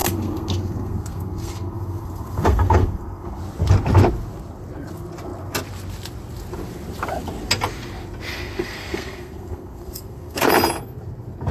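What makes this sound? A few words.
trailer hitch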